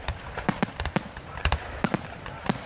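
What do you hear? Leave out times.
Aerial fireworks show.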